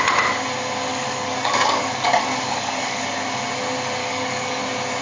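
KitchenAid Artisan stand mixer running steadily with a motor whine, its whisk beating sponge-cake batter in a steel bowl. There are a few brief knocks in the first two and a half seconds.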